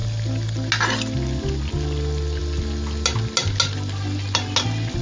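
Metal ladle stirring and scraping a sizzling potato and black-eyed bean curry in a metal pot, with sharp clinks of the ladle against the pot about a second in and several more between three and five seconds.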